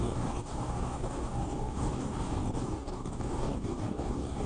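Motorcycle engine running steadily under way, with wind noise on the microphone.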